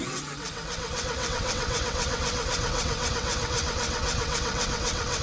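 Mazda RX-7 FC's 13B rotary engine cranked on the starter motor with its spark plugs out for a compression test on the rear rotor: a steady starter whine with an even pulse about four times a second, starting and stopping abruptly. The test reads really poor compression across all rotor faces, which the owner takes to mean the engine needs a rebuild.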